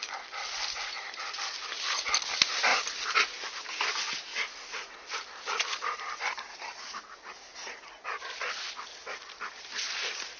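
A dog chewing sugarcane, gnawing and crunching on the hard fibrous stalk as a steady stream of irregular cracks and crunches.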